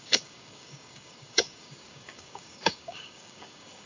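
Four sharp knocks, evenly spaced about a second and a quarter apart, over a steady high-pitched insect drone.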